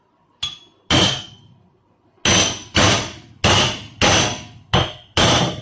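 Cleaver being hammered down through the hard head of a fish on a wooden chopping board: about nine sharp, ringing knocks, roughly two a second, starting about half a second in.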